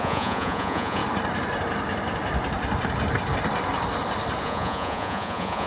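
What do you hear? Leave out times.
7¼-inch gauge Quarry Hunslet miniature steam locomotive on the move, wheels clicking over the rail joints under a steady hiss of steam, partly from a slightly leaking left-hand drain cock.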